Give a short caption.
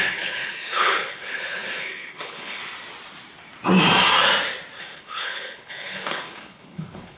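A person breathing hard.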